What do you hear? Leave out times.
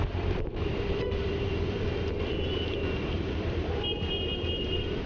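Steady low hum of a running vehicle engine under a constant wash of heavy rain and running floodwater on a waterlogged road.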